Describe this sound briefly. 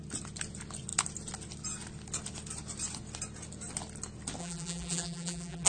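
Metal spiral whisk beating mashed potato and eggs in a glass bowl: rapid, irregular clicking and tapping of wire against glass with a wet mixing sound.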